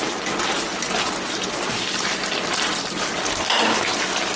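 Sweet and sour sauce with chicken and vegetables bubbling at a steady boil in a pan, with a short clatter against the pan near the end.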